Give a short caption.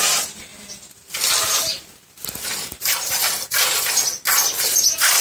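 Cow milked by hand into a plastic bucket.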